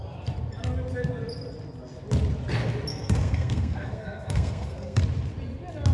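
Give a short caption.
A basketball bouncing repeatedly on a hardwood gym floor during a game, with players' voices calling out and short high squeaks of sneakers, all echoing in a large hall.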